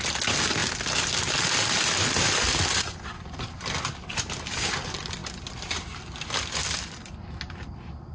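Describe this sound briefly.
Plastic bag and paper bread wrapping crinkling as a loaf is unwrapped.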